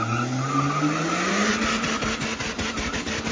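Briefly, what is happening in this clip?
Diesel pickup truck accelerating hard, its engine climbing in pitch and dropping back at each gear shift, several times over. After a sudden change, a Ram diesel pickup's engine runs at a steady low pitch.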